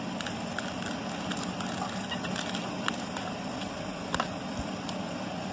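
Light clicks, taps and crackles of small paper and plastic toy pieces being handled and set down on a tiled floor, over a steady background hiss.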